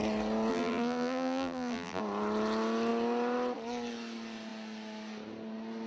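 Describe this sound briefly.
Rally cars passing one after another at speed on tarmac.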